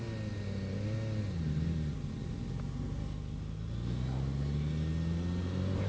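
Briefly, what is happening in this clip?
Suzuki GSX-S1000F's inline-four engine idling with a steady rumble while stopped.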